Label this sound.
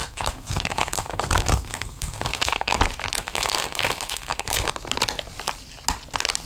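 plastic bag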